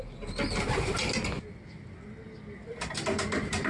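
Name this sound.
pigeon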